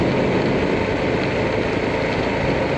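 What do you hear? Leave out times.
Motorcycle being ridden at road speed, heard from a camera mounted on the bike: steady rushing wind noise over the engine's running note, whose pitch drifts slightly up and down through the bends.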